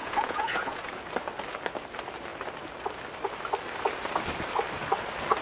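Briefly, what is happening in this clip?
Steady patter of rain, with hens pecking at feed on a tray and giving occasional clucks.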